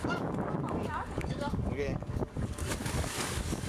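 Wind rumbling on the microphone over the sea, with a splash of water beside the boat about three seconds in as a swimmer goes into the water.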